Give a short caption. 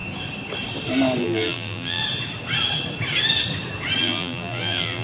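Evening insects trilling in a steady high drone.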